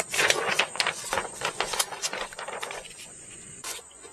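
Sheets of paper rustling and crackling as a printed user manual and leaflets are handled and flipped, a quick run of crackles over the first three seconds that then eases off. A light knock comes near the end.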